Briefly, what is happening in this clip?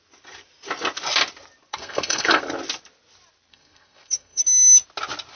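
Handling noise of a compact fluorescent bulb and its plastic lamp socket on a workbench: scattered clicks, taps and rubbing.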